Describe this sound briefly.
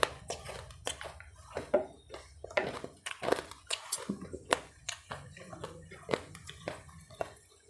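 Close-miked crunching and chewing of fried musur dal bori (sun-dried red-lentil dumplings) eaten with rice: many sharp, dry crunches in quick succession.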